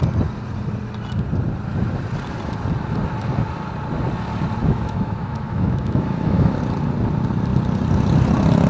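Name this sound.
motorcycle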